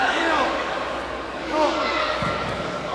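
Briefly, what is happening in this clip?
Players and spectators shouting across a large, echoing sports hall, with the occasional thud of a futsal ball being kicked and bouncing on the concrete court.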